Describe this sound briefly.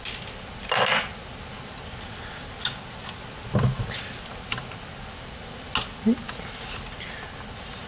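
Plastic casing of a variable frequency drive being worked loose by hand: scattered light clicks and knocks.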